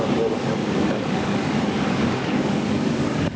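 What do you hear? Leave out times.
Steady rush of airflow around a glider's cockpit in flight.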